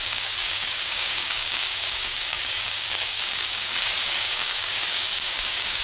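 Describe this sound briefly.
Food frying in a hot pan: a steady, high sizzle with fine crackling.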